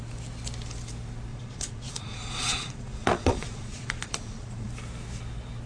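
Trading cards being handled on a tabletop: soft slides and small clicks, with two sharp taps in quick succession about three seconds in. A steady low hum runs underneath.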